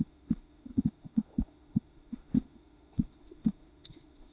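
Soft, irregular knocks and clicks, about a dozen, from handling a hydraulic disc brake caliper and the bleed syringe while mineral oil is pushed through the brake system during a bleed.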